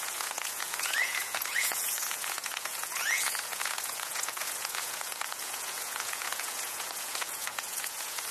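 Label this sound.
rain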